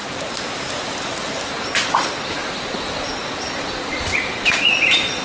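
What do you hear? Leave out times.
Steady outdoor background hiss with a few faint scattered clicks.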